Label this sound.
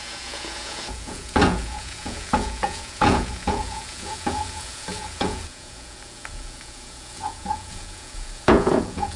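food chopper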